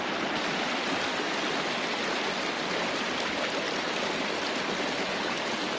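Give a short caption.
A small mountain creek rushing and splashing over rocks in a steady, even stream.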